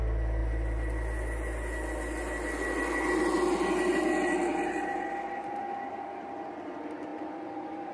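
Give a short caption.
G-scale model diesel locomotive and train running along garden railroad track.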